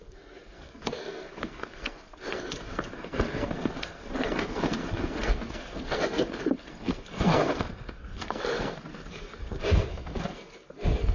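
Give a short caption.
Mountain bike riding over rough, rocky and loose trail: tyres crunching and clattering over rock and gravel, with frequent irregular knocks and rattles from the bike.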